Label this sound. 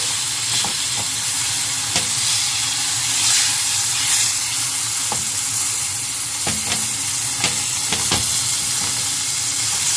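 frying meat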